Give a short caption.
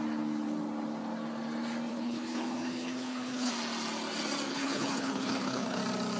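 Sebart Su-29 RC aerobatic plane's DLE-55 single-cylinder two-stroke petrol engine and propeller running steadily in flight.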